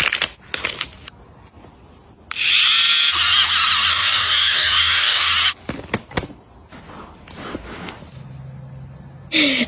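Plastic sheet-mask packet rustling as it is torn open. About two seconds in, a loud steady electric buzz runs for about three seconds, like a small motor. Brief crinkling follows.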